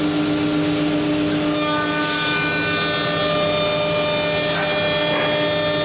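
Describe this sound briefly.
A 5-axis CNC router's spindle runs with a steady whine while its cutter mills a wooden stair-handrail piece.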